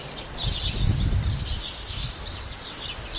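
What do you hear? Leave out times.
A soft, steady wash of noise.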